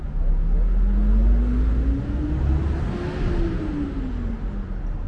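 A motor vehicle passing close by on the street. Its engine note rises as it comes closer, peaks about three seconds in, then drops away as it passes, with a rush of tyre noise at the closest point over a low rumble.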